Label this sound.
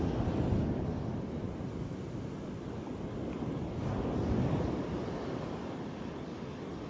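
ocean surf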